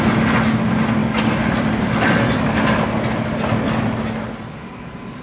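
Class 08 diesel shunter's English Electric six-cylinder engine running with a steady hum as it passes with coaches, wheels clicking over rail joints a few times. The sound fades away from about four and a half seconds in.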